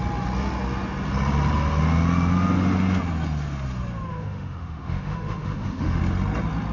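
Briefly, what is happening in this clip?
Kubota tractor's diesel engine working hard under load as its front blade pushes over and uproots a bush, its pitch rising and falling again and again.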